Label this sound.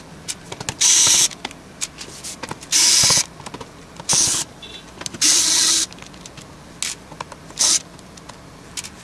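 electric screwdriver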